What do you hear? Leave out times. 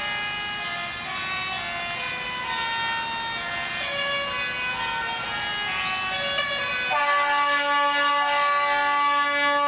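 Several truck air horns sounding together, overlapping held tones of different pitches that start and stop at different times over a low rumble.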